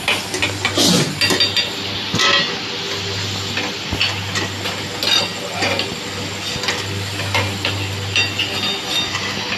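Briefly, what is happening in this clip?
Metal slotted ladle scraping and clinking against a kadhai and a steel plate as fried onion pakoras are lifted out and tipped onto the plate: irregular clicks and scrapes.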